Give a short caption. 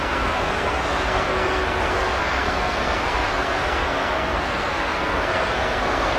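Boeing 747-8's four GE GEnx-2B turbofan engines at takeoff thrust as the jet climbs away after lift-off: a steady, deep jet rumble.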